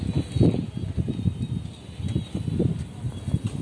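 Wind buffeting the microphone outdoors: irregular low rumbles with no other clear sound.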